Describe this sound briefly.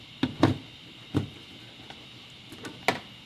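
A few scattered clicks and light knocks, about half a dozen, from hands handling wiring and plastic trim at a car's rear bumper.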